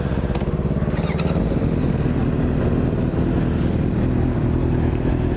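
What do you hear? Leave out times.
Honda CB650R's inline-four engine running as the motorcycle rolls off slowly.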